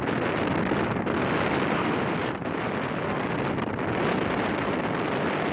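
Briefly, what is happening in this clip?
Strong wind buffeting the microphone in a dense, steady roar, over the running diesel engine of a Komatsu PC200 excavator.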